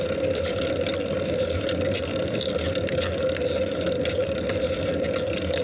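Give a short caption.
Steady rushing noise of wind and road travel picked up by a camera moving up a paved road, with faint ticks here and there.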